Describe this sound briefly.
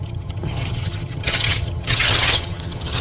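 Thin Bible pages rustling as they are leafed through.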